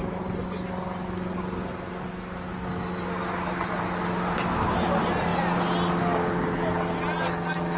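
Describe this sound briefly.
A steady engine drone that holds its pitch.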